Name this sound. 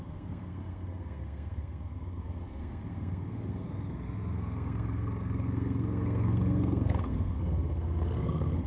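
vehicle engine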